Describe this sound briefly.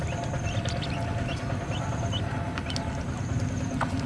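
Yellow ducklings peeping now and then in short, scattered chirps over a steady low hum.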